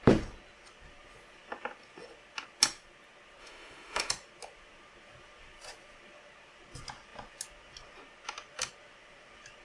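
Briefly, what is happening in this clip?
Scattered clicks, taps and knocks of parts and tools being handled while assembling an open-bench PC case.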